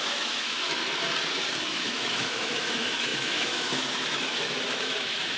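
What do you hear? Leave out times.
Hornby and Bachmann OO gauge model locomotives of Henry running around the layout's track: a steady hiss of the motors and wheels on the rails.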